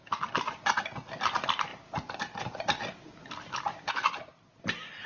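Two soft squishy unicorn toys rubbed and pressed against each other, squeaking in quick irregular runs like animal chatter, with a short pause near the end.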